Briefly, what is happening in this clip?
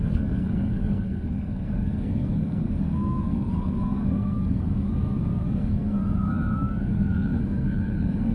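Steady low cabin rumble of an Airbus A350-900 taxiing, heard inside the cabin.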